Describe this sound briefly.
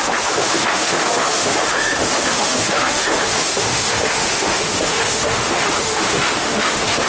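Boone & Scenic Valley 8419, a Chinese-built JS-class steam locomotive, sounding its multi-tone whistle.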